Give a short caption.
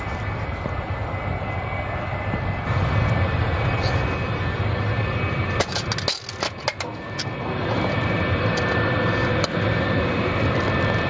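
F-4EJ Phantom jet engines (twin J79 turbojets) running at low taxi power: a steady jet whine with a thin high tone.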